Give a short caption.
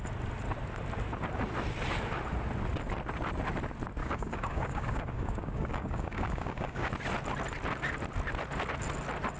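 Strong typhoon wind blowing steadily in gusts, with heavy wind buffeting on the microphone.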